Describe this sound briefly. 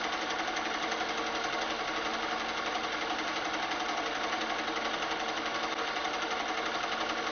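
8mm film projector running: a steady, rapid mechanical clatter of the film transport and shutter.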